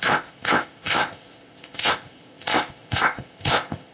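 Chef's knife slicing a green onion into rounds on a wooden cutting board. Each stroke ends in a sharp knock of the blade on the board, about eight strokes at roughly two a second in an uneven rhythm.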